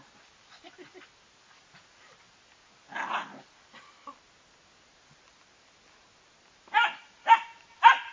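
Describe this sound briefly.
A young husky barking in play.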